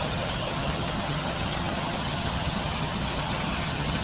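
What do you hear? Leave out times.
Creek water rushing steadily over small rock cascades.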